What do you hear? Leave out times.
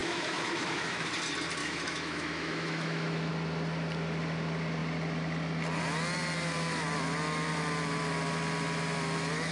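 Compact tractor engine driving a PTO wood chipper, running with a steady drone and hum.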